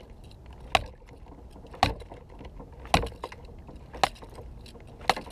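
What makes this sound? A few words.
kayak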